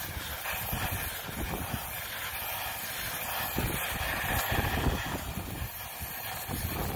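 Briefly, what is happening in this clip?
Brazing torch flame hissing steadily as it heats a copper line on the refrigeration compressor, with gusty wind buffeting the microphone.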